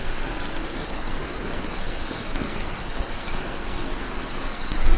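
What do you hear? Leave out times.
Crickets chirping steadily at night.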